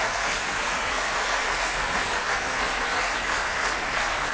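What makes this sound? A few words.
applause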